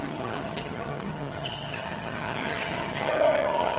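Shuttlecock rally in a reverberant sports hall: sharp taps as the shuttlecock is kicked, a short shoe squeak on the court floor about halfway through, and players' voices calling out, loudest near the end.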